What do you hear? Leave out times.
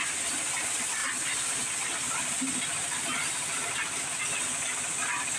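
Engine-driven maize thresher running steadily: a loud, even whoosh of the threshing drum and blower over a low engine hum, with short rattles as cobs are fed in.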